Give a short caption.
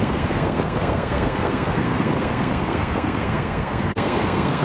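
Heavy lake waves on Lake Huron crashing and washing up a sloping stone revetment, a continuous loud surf, with wind buffeting the microphone.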